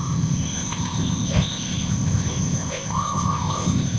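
Puppies eating cooked rice off a metal tray, snuffling and chewing, with a few light clicks.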